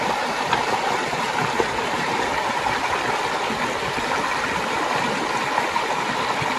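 River water rushing over rocks: a steady, even rush of flowing water.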